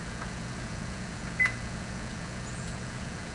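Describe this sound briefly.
African grey parrot calling a few times over a steady low background rumble.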